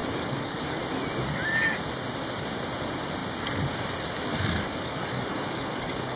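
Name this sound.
insect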